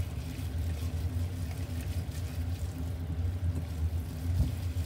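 Hands kneading salted ground chicken in a glass bowl, faint squishing of the meat over a steady low hum, with one soft knock just before the end.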